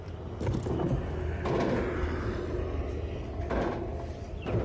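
Hand knocking and scraping against a perforated metal speaker grill: four short knocks, the second followed by a longer scrape, over a low steady hum.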